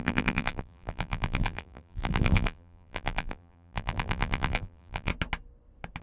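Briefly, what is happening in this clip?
Hand gouge paring the inside of a wooden weight-relief channel, smoothing out uneven drilled depths, in about nine short strokes of rapid chattering clicks.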